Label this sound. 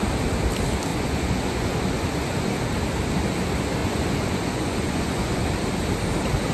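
river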